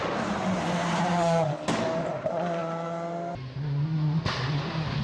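Skoda WRC rally car's turbocharged four-cylinder engine at hard throttle as the car passes close by, its pitch holding and then dropping with the gear changes, over loud tyre and exhaust noise. The sound changes abruptly a couple of times where one pass is cut to the next.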